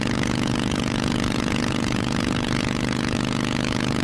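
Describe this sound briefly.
Harley-Davidson Forty-Eight's air-cooled 1200 cc V-twin running through loud Vance & Hines exhausts. The engine note holds steady at an even pitch, with no revving.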